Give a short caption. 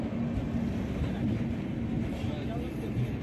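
Indian Railways LHB passenger coaches rolling past: a steady rumble of steel wheels on the rails, with irregular clicks and clacks as the wheels cross rail joints.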